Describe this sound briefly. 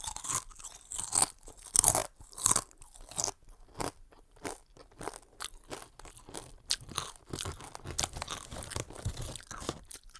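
Close-miked crunching and chewing of thin fried cassava chips.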